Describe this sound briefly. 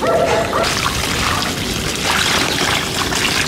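Water running from a garden hose onto soil, trickling as it pools in the furrows around the plants.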